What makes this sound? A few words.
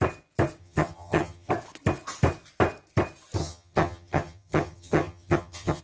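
mortar and pestle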